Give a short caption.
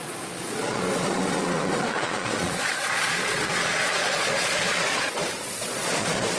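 Land Rover Defender driving through deep mud.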